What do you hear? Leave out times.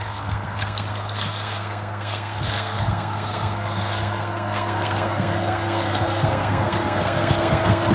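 Self-propelled crop sprayer (Pla Map II 3500) driving past while spraying.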